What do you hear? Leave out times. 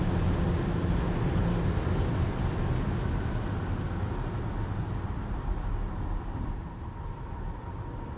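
Inside the cabin of an Opel Astra J Sports Tourer with the 1.4 turbo petrol engine, heard at close to 200 km/h: a steady engine drone over heavy wind and road noise.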